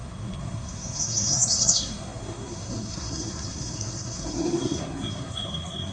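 A songbird singing: a quick run of high trilled notes about half a second in that ends in a fast downward sweep, then a long, even trill lasting about three seconds, then shorter trilled phrases near the end.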